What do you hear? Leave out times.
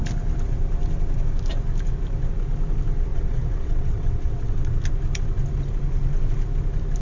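Small boat's engine running steadily: a low rumble with a constant hum over it, and a few faint clicks scattered through.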